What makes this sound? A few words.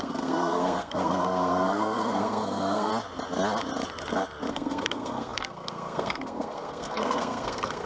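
dirt bike engine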